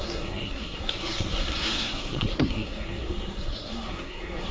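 Small birds chirping now and then over a steady low rumble, with a single knock about two and a half seconds in.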